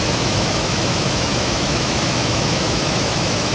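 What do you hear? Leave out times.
Steady rushing of water pouring over a waterfall's rocky cascades.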